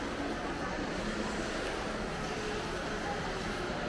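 Steady indoor shopping-mall ambience: a low, even rumble of the hall with faint, indistinct voices of distant shoppers.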